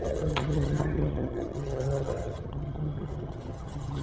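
A cleaning brush scrubbing a laptop motherboard around the USB ports: a dry scratching in quick strokes, about six a second, in short runs with brief pauses.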